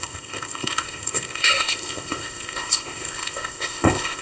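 Metal fork clicking against a ceramic bowl in scattered clicks, the sharpest about one and a half seconds in, with a low thump near the end.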